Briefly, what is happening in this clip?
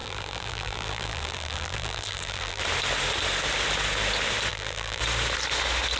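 Beef chunks sizzling as they fry in hot rendered beef fat and onions in a kazan.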